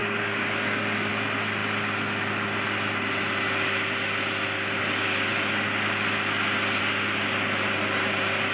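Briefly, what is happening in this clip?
New Holland T7050 tractor's six-cylinder diesel engine running steadily under load as it pulls a Kaweco Thorium 45 loader wagon, with a constant rushing noise from the wagon's pickup and rotor taking in the grass swath.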